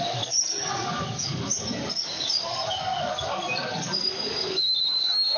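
Basketball sneakers squeaking on a hardwood court in many short, high chirps over the low hubbub of a gym. About four and a half seconds in, one longer steady high squeal holds for about a second.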